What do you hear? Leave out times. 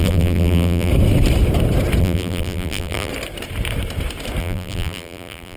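Wind buffeting the microphone of a helmet camera on a fast mountain-bike descent, with knocks and rattles from the Santa Cruz Nomad over rough dirt.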